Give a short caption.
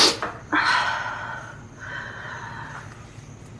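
A woman sniffling and catching her breath while crying.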